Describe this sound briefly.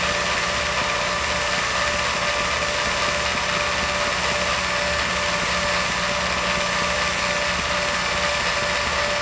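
Film projector running: a steady mechanical whirr with a fast, even clatter from the film-advance mechanism.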